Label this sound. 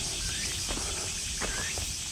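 insects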